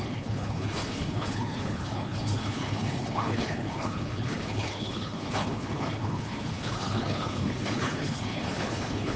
berlin, hermannplatz: warenhaus, milchprodukte - the city, the country & me: dairy products department at karstadt department store
the city, the country & me: june 2, 2008